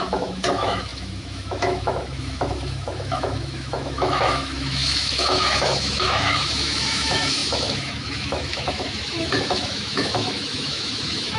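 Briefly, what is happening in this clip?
Sliced onions, green chillies and curry leaves sizzling in oil in a non-stick kadai, stirred with a spatula that scrapes and clicks against the pan.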